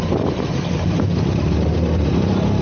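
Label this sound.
motorcycle engine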